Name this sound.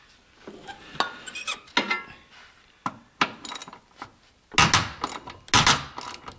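ratchet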